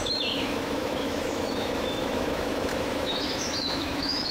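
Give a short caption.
Several songbirds calling and singing in woodland: many short, high chirps and quick falling trills, some overlapping, over a faint steady background noise.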